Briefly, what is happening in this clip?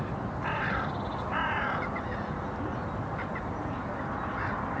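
Birds calling in harsh, scattered bursts over a steady low background rumble.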